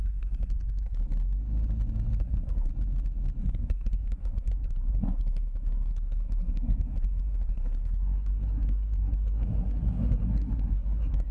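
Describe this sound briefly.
ATV engine running steadily under way on a dirt trail, with a heavy low rumble throughout.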